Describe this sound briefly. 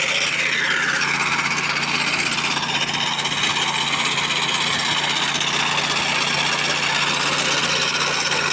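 Walk-behind sod cutter running steadily, its small petrol engine driving the cutting blade as it slices turf, a continuous mechanical noise that never lets up.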